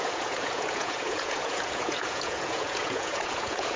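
Shallow river water flowing and washing over the rim of a plastic gold pan held in the current: a steady rush with a few light clicks scattered through it.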